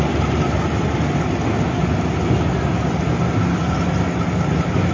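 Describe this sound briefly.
Kutojaya Selatan economy passenger train pulling out, its carriages rolling past on the rails with a steady rumble and scattered wheel clicks.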